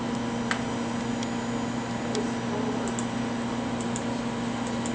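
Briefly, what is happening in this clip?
Steady electrical hum of control-room computer and plant equipment, with a low droning tone and a few light clicks scattered through.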